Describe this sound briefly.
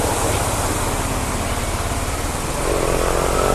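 Yamaha XTZ 150 single-cylinder motorcycle running while being ridden, under a steady low rumble.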